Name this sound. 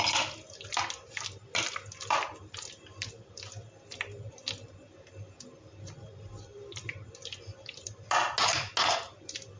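spoon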